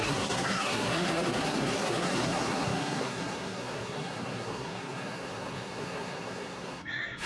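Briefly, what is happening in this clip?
Surf washing on a shore.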